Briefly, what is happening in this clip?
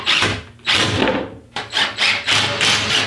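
A cordless impact driver driving screws into plywood.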